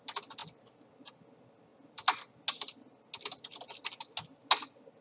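Typing on a computer keyboard: irregular keystrokes, with a quick run of them in the middle.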